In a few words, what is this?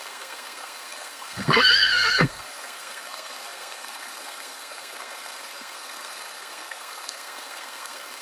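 horse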